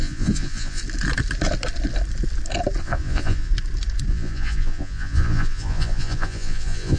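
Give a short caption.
Underwater sound picked up by a diver's camera on a reef dive.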